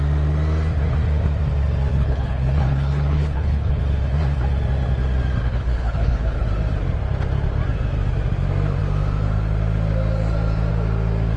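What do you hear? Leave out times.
Kawasaki Z900 inline-four engine running at city speeds with its rear exhaust tip removed, leaving only the pre-muffler box open.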